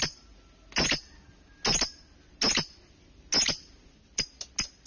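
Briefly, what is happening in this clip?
Lovebird 'ngekek'.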